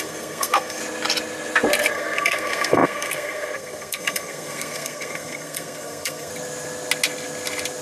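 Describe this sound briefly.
Irregular small clicks and taps of metal and plastic parts being handled as a server motherboard and its tray are worked on and refitted, with a faint steady hum beneath.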